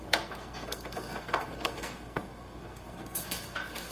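Scattered light clicks and knocks as the plastic housing of an inkjet printer is handled: the power cable is pushed into its back and the printer is tipped back down onto the table.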